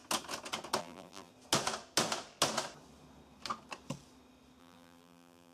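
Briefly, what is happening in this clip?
HP Photosmart C5280 inkjet printer's mechanism clicking and clattering in irregular bursts as its print carriage and cartridges are moved and handled, over a steady low hum.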